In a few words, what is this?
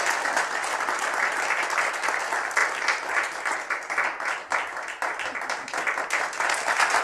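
applause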